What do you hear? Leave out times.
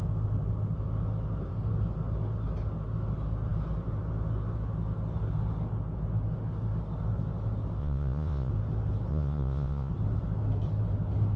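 A bus running, heard from inside the cabin.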